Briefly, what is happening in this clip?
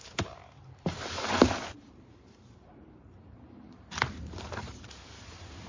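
Cardboard boxes being handled and unpacked. There is a knock.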